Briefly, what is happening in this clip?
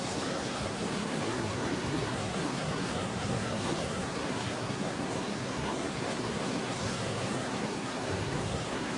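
Whitewater rapids pouring over and around boulders: a loud, steady rush of churning water.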